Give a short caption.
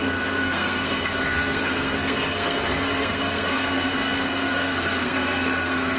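Stilevs Chefturco electric meat grinder running steadily under load with its Salçamatik tomato-juicer attachment, pressing tomato pieces into purée: an even motor hum and whine at a constant pitch.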